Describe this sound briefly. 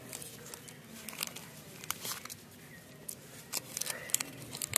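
Lollipop wrapper of foil-lined paper being peeled open and unfolded by hand: irregular crinkles and sharp crackles, several in quick clusters.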